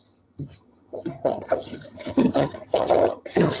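A cardboard packing sheet scraping and rubbing against an aluminium case as it is pulled out: a run of irregular scuffs and rustles starting about a second in.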